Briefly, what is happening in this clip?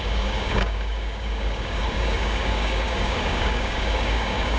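Steady road and driveline rumble under a moving vehicle, heard from beneath its solid front axle, with strong low buffeting.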